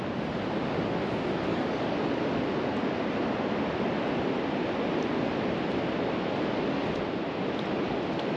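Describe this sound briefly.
Steady rushing of surf breaking along the shore, mixed with wind on the microphone.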